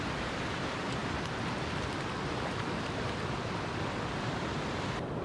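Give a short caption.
Small mountain stream rushing over rocks through a run of rapids, a steady rush of water.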